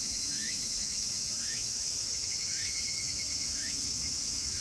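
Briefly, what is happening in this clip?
A steady, high-pitched chorus of insects buzzing without a break.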